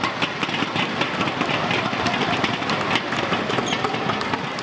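Audience applauding, a dense, steady clatter of many hands clapping in a large hall.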